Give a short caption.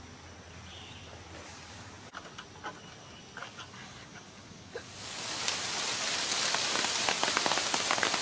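Small wild black cherries pattering down onto a plastic tarp as the tree is shaken.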